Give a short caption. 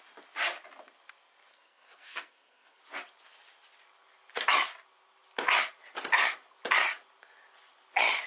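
Tissue paper crumpling and rustling in a hand in about ten short crackly bursts as a spider is squashed inside it. A faint steady high tone runs underneath.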